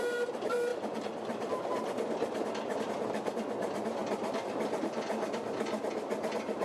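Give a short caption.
Steady rolling rumble and rail clatter of a narrow-gauge steam train on the move.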